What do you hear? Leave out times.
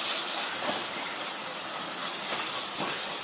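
Steam locomotive hissing steadily as it passes beneath.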